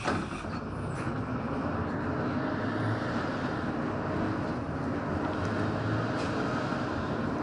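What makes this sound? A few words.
bus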